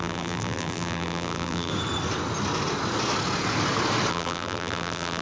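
Daewoo BV115 bus's diesel engine running close by with road and traffic noise, growing steadily louder.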